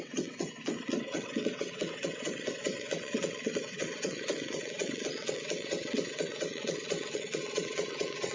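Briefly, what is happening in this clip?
Kawasaki HD3 125 cc two-stroke single idling steadily in an even pulse. It is a freshly rebuilt engine at standard bore, being run in.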